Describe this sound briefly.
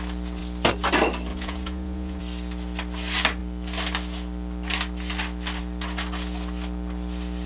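A sheet of paper being handled and laid in place, with irregular rustles and crinkles.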